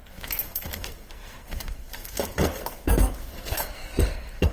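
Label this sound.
power drill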